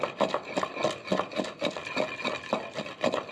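Wooden pestle pounding a wet chutney paste in a clay mortar (kunda), a steady run of dull knocks at about three strokes a second.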